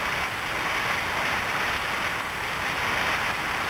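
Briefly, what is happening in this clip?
Steady rain falling, an even hiss that holds without letup.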